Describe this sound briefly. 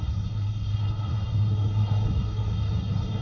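Mathews V3 compound bow shot.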